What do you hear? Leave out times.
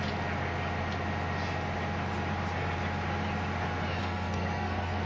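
Onboard running sound of a KiHa 75 diesel railcar under power.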